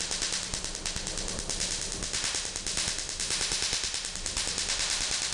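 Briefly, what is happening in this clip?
Q-switched Nd:YAG laser of a carbon (Hollywood) peel firing rapid pulses into a carbon mask on the skin: each pulse snaps as it blasts the carbon off, giving a fast, continuous crackle like popping sparks.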